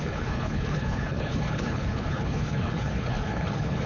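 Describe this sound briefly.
Steady low rumble of a Boeing 787-9 airliner cabin.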